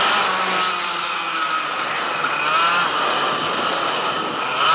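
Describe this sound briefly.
100cc two-stroke racing kart engine running hard, heard close from the kart itself.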